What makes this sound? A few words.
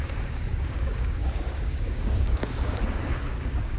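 sea waves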